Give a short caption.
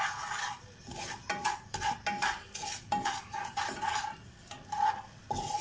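Slotted wooden spatula stirring and scraping sugar and water around a saucepan in irregular strokes, with scraping clicks against the pan's base and sides.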